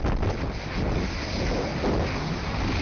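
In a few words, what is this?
wind noise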